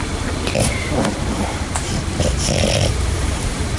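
A sleeping French bulldog snorting faintly through its short nose, with one short, sharp snort about a second in and a few softer ones after it.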